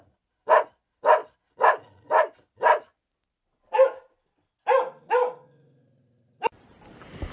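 German Shepherd dog barking: a run of single barks about two a second, a short pause, then three more barks. A fainter breathy rushing sound rises near the end.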